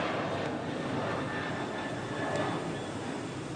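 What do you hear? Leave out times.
Jet engines of a Boeing 737 climbing out after take-off: a loud, steady roar.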